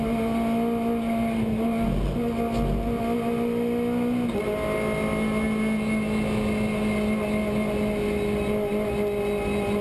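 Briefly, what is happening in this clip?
Renault Clio Cup race car's engine heard from inside the stripped cabin, running hard at steady revs.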